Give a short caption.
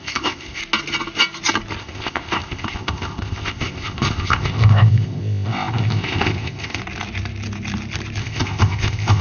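Rapid scratching of a homemade steel-wire brush, made from frayed steel cable, scrubbing dirt from inside a small scooter carburetor, many quick strokes.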